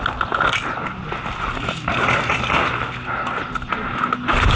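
Irregular rustling and scuffing of clothing and gear with footsteps on dry sandy ground as a player shifts behind cover, ending in a louder knock about four and a half seconds in.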